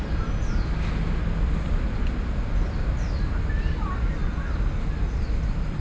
Sec., Zhongyang N. Rd., Beitou Dist. - trains through
MRT trains through, Sony PCM D50 + Soundman OKM II
Taipei City, Taiwan, 8 October 2013